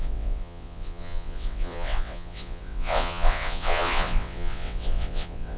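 Hooked largemouth bass thrashing and splashing at the surface beside a kayak, loudest about three to four seconds in.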